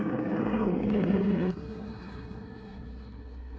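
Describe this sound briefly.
Propeller-driven piston-engine airplanes.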